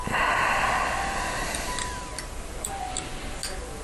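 A brief hiss, then a string of sharp, separate clicks: a metal dental instrument tapping and catching against the implant abutment screws and the crown in the bridge's access holes.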